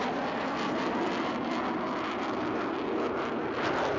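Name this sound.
jet engine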